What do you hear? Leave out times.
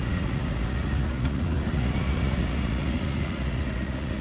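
Honda Transalp 700 V-twin motorcycle engine running while riding, with a dense rush of wind and road noise on the onboard microphone. The engine note swells a few times, as when the rider opens the throttle between bends.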